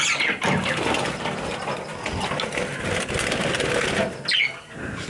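Budgerigars in a wire-mesh aviary flapping their wings, with a couple of short chirps and a few sharp clicks.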